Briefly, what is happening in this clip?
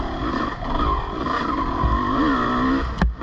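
Off-road racing engine revving up and down over and over, with a constant rough rush of wind and rattling under it.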